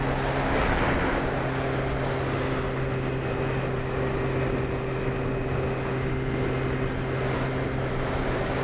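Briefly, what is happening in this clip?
E-flite Apprentice RC trainer plane in flight, heard from its onboard camera: steady rushing wind noise over its electric motor and propeller running, with a thin high whine.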